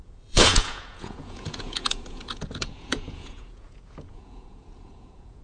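Niksan Tacto-S .22 PCP air rifle firing one shot, a sharp report that rings off briefly, followed by a quick series of clicks and clacks as the cocking handle is worked to chamber the next pellet from the magazine.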